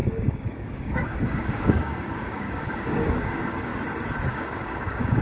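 Siemens Desiro electric multiple unit creeping into a depot train wash: a low rumble with a few sharp clanks. A steady faint whine sets in about a second in.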